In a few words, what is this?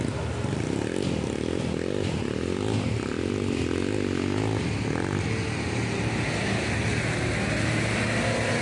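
SUV engine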